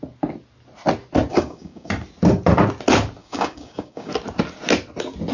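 A cardboard box being handled and its packing tape cut with a knife: a series of sharp knocks and taps on the cardboard, the loudest about halfway through, and a short scraping rustle near the end.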